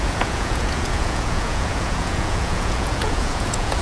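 A steady, even rushing hiss, with a few faint clicks from a plastic hook and pole being fitted onto a camping rack leg.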